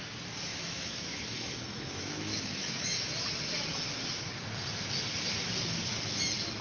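Street ambience with steady traffic noise and faint voices of passers-by, and a few short high chirps in the second half.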